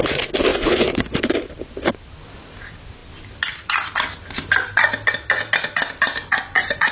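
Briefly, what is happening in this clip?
A cat eating from its food dish.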